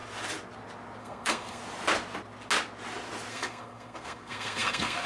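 A blade cutting packing tape on a styrofoam shipping cooler: scraping and rustling, with three sharp clicks about a second and a half, two, and nearly two and a half seconds in, and more foam-and-tape rustling near the end.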